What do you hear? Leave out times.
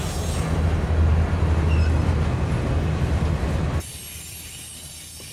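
Freight cars of a manifest train rolling past close by, their steel wheels rumbling and squealing on the rails.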